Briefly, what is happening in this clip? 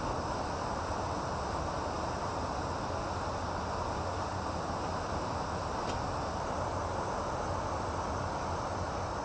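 Steady cabin noise inside an aerial refueling tanker's boom operator station: a constant drone of the engines and rushing airflow.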